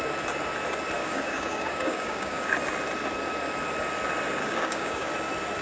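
Milwaukee M18 Fuel Angler powered fish tape running steadily, its motor whining at one even pitch as it drives the tape through the conduit, with a few faint clicks.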